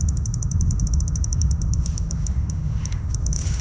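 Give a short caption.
Spinning reel's drag (Daiwa Fuego 2500 on light line) buzzing as a big hooked fish pulls line off: a steady high buzz.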